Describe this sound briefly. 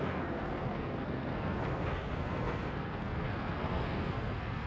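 Wind buffeting the microphone of a selfie-stick action camera in flight under a tandem paraglider.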